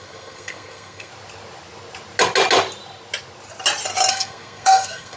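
A steel spoon clinking against metal cookware in a few short clattery bursts, starting about two seconds in; one clink rings briefly.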